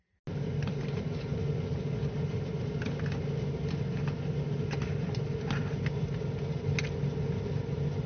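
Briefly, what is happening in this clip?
Water poured into a frying pan full of mussels, in two splashing pours, with sharp knocks as onion and vegetables go into the pan and a faint steady high whine underneath.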